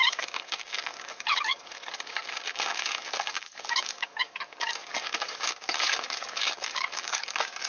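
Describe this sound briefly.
Packing tape and cardboard being torn and ripped by hand as a large taped shipping box is opened, an irregular run of tearing, crinkling and rustling.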